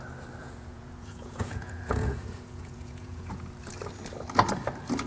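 Gloved hands bending and fitting a steel brake line by the master cylinder: scattered light clicks and taps of the line and fitting against metal parts, with a dull thump about two seconds in and a cluster of sharper clicks near the end.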